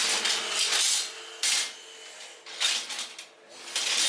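Flat steel knife blanks scraping and clinking against each other as they are sorted by hand in a stack, in several short bursts.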